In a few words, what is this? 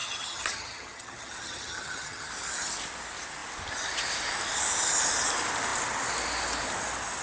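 hose spray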